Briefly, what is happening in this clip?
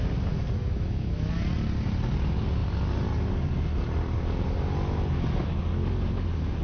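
Side-by-side UTV engine running hard while driving over sand dunes.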